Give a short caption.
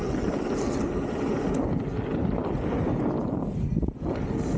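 Wind rushing over the camera microphone and tyres rumbling on a hard-packed dirt trail as a Santa Cruz Megatower mountain bike descends at speed.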